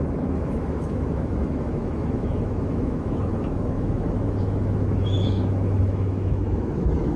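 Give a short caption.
Casablanca Halogen Star ceiling fan running with five blades: a steady low motor hum under the whoosh of air moving off the blades.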